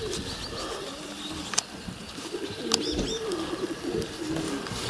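Domestic pigeons cooing faintly, a low wavering warble that keeps going, with a few short high chirps from small birds and a couple of sharp knocks.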